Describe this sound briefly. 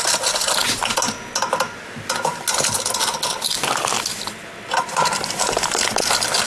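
Screwdriver turning out the hardware mounting screws inside a metal snare drum shell: a steady stream of small metallic clicks, ticks and scrapes.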